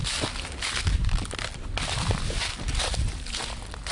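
Footsteps crunching and rustling through a thick layer of dry fallen leaves at a walking pace.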